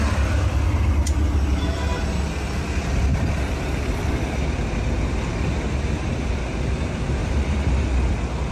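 Steady low vehicle rumble, with a single sharp click about a second in.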